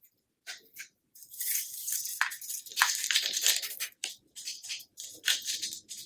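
Plastic shaker of sprinkles shaken over a cup of ice cream, the sprinkles rattling in the container in a run of quick shakes, densest in the first half and then in short separate bursts. A foil packet crinkles at the very start.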